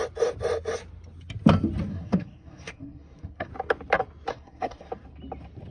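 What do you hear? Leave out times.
Aerosol can spraying through its straw into a snowmobile engine's spark plug hole.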